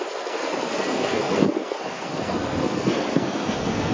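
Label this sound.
waves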